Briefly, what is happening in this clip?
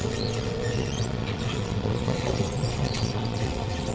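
Kawasaki C151 train's GTO-VVVF inverter and traction motors whining as the train pulls away, several tones rising slowly in pitch, over the rumble of the wheels on the track. The car's motor is unusually loud, a so-called strong motor.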